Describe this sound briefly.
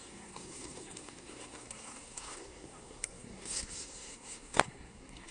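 A hooked fish splashing at the surface of a pond close to the bank, with scattered small splashes and clicks.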